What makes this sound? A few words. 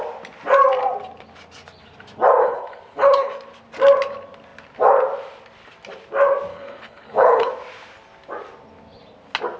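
dog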